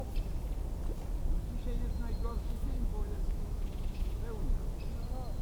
ambience at an artificial pond near Warta river. mostly birds and insects. occasionally a fish jumps out of the water. some timid frog croaks. two fisherman talking briefly. (roland r-07)